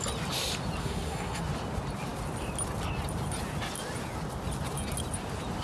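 Two dogs play-fighting, a Staffordshire bull terrier–Rhodesian Ridgeback cross and a cockapoo puppy, giving faint short whines and yips over a steady low rumble.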